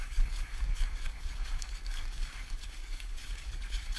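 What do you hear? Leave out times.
A dog running through dry fallen leaves, heard from a camera strapped to its back: quick crunching of leaves and paw strikes over a heavy low rumble from the camera being jostled.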